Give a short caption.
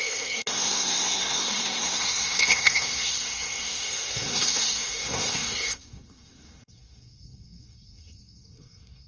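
Cordless drill boring a long auger bit through a wooden fence post, its motor whining steadily under load.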